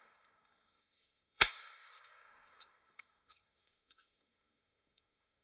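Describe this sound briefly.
Four rifle shots, each a sharp crack with a short echoing decay.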